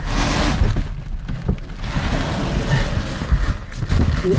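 Rustling handling noise with a few short knocks as things are shifted about by hand.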